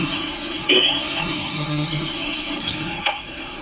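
A few short knocks and clicks over a steady low room hum, ending in one sharp click as a wall light switch is flipped off.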